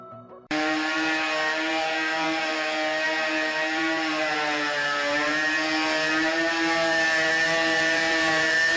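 Electric angle grinder with a sanding disc grinding along a steel body-panel seam on a VW Kombi. It cuts in abruptly about half a second in, and its steady high motor whine sags in pitch midway as the disc is pressed in, then picks back up. The grinding strips the seam edges to bare metal ready for MIG welding.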